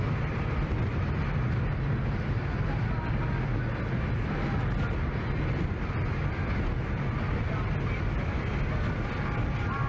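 Steady, loud rush of wind buffeting the microphone, mixed with the drone of a speeding tour boat's engines, heard from its open deck.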